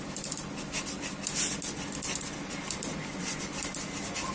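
Pen writing on paper held on a clipboard: faint scratching strokes with many small, sharp ticks as the letters are formed.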